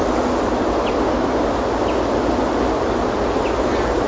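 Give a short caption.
Steady outdoor rushing noise of wind with distant aircraft.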